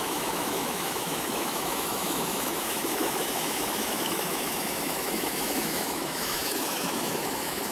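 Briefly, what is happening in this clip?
Stream water spilling over a small concrete weir: a steady rush of water.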